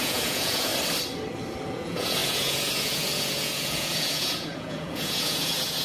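A loud, steady hiss of rushing air that drops away twice, for about a second each time.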